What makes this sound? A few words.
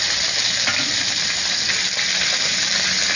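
frying food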